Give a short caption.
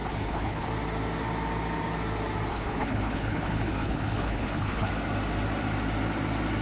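A Massey Ferguson 385 tractor's four-cylinder diesel engine runs steadily under load, driving a wheat thresher through the PTO. The thresher's drum and fan add a steady whirring hum over the engine, and the sound shifts abruptly a few times.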